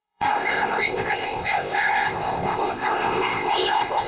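Crowd of marching protesters, many voices talking and calling out at once, mostly women's. It opens with a short gap of silence at the cut into the street sound.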